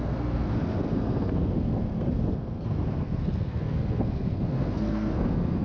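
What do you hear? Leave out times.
Polaris RZR side-by-side engine running under load.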